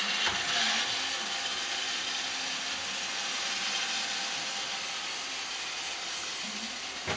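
iRobot Roomba 630 robot vacuum running on carpet: a steady whirring hiss of its suction fan and brushes that grows slightly fainter. Two short knocks, one under half a second in and one near the end.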